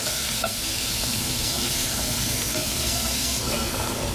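Chicken pieces frying in very hot canola oil in a stainless steel pan, a steady, loud sizzle with light clinks of a metal spoon stirring.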